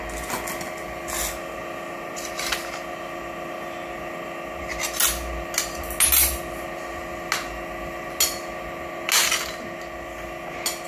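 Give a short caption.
Scattered sharp clicks and knocks of hard crab shell and utensils against a ceramic plate as a boiled crab is pulled apart by hand.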